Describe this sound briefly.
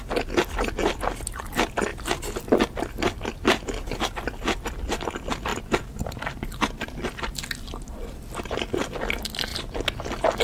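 Close-miked eating sounds: biting, crunching and wet chewing of saucy black noodles, kimchi and sauced fried chicken, in a dense run of small clicks and crackles.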